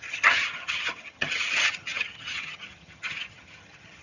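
Paper and packaging rustling, with small items scraping and knocking lightly as they are set into a cardboard box, in several short bursts.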